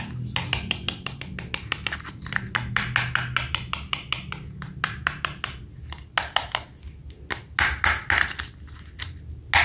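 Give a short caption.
Knife cutting through fresh produce.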